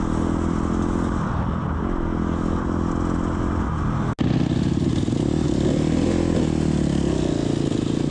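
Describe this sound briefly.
Dirt bike engine running under way on a dirt track, its revs rising and falling repeatedly as the rider opens and closes the throttle and shifts. A steady hiss sits over it.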